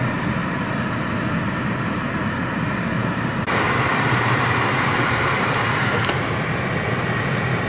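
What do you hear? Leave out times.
Steady hum and rush inside a parked car's cabin with the engine idling and the air-conditioning blower running. The tone shifts abruptly a few times.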